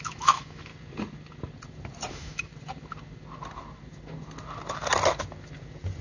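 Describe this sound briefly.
Powdery ice being packed and squeezed between gloved hands: close, irregular crunching and crackling.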